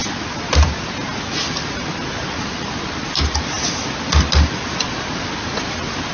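Computer keyboard keys being pressed a few times, scattered single keystrokes rather than steady typing: one about half a second in, then three more close together near the middle, over a faint steady hiss.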